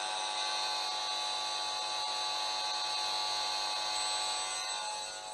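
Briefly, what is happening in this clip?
Esmog Spion EMF meter's speaker giving its buzzing tone, the audio readout of the monitor's electric field.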